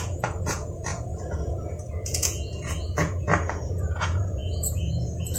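Kitchen knife cutting fresh green chilies on a plastic cutting board: faint, irregular crisp clicks as the blade snaps through the pods and touches the board.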